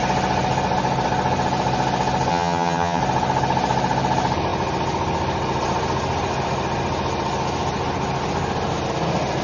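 The hydraulic power pack of a vertical clothing baler running: a steady motor-and-pump hum whose tone shifts slightly about four and a half seconds in.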